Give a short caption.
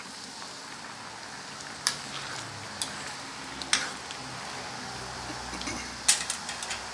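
Palm sugar syrup boiling with banana pieces in a stainless steel pan. A metal ladle clinks and scrapes against the pan several times as the bananas are stirred.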